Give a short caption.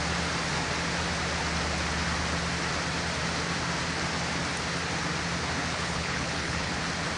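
Steady rain falling on pavement and ground.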